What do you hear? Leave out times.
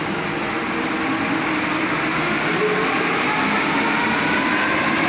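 Alstom NS-16 rubber-tyred metro train pulling away.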